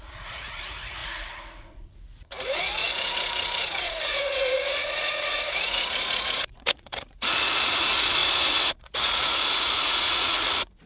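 Black+Decker cordless drill spinning a ball screw by its pulley shaft, running the ball nut along the screw. The drill starts about two seconds in, its motor pitch rising and falling with the trigger, and stops briefly twice before cutting off near the end.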